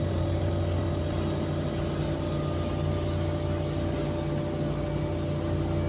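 Steady hum of running machinery with a broad hiss; the highest part of the hiss drops out about four seconds in.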